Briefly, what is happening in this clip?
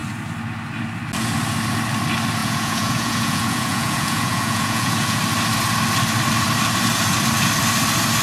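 John Deere 6620 combine harvesting corn: a steady diesel engine drone under a broad hiss of crop going through the corn head.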